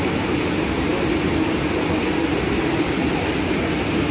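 Steady rush of a mountain stream flowing over rocks, an even noise with no breaks.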